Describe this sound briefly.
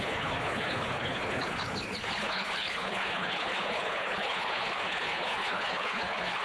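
Rushing water: a waterfall pouring, with a deep rumble under its rush.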